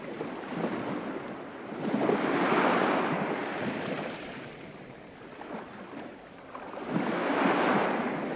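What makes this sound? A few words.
ocean waves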